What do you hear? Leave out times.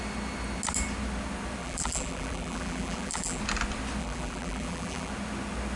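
Computer mouse clicking.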